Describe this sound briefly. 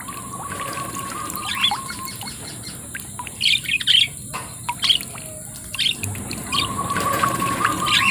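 A cockatiel bathing in a plastic water dish: faint splashing and wing fluttering.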